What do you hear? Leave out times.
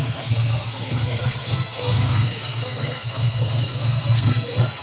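Toyota Corolla DX's four-cylinder engine idling steadily, running on an ignition converted from breaker points to a Shogun motorcycle CDI.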